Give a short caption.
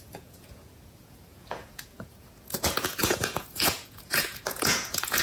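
Soft modelling clay squeezed and pulled apart by hand, crackling and tearing in irregular bursts with quiet pauses between.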